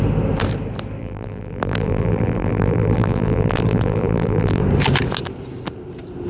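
Low outdoor rumble, with scattered light clicks and taps. It drops quieter twice for about a second, once about half a second in and again near the end.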